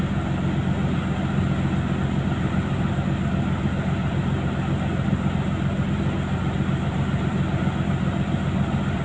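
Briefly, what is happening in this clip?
Steady rumble of a fishing boat under way: the engine's low drone mixed with the hiss of wind and water passing the hull.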